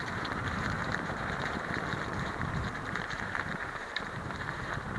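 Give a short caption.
Steady crackling hiss of a vehicle running over crusty snow.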